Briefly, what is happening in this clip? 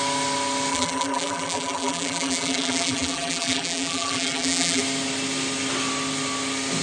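Elumatec SBZ 140 CNC profile machining center running a machining cycle on an aluminium profile: a steady machine whine from the spindle and drives.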